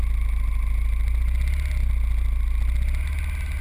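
Motorcycle engine running steadily as the bike rides along, under a heavy low rumble. The level dips briefly in the second half.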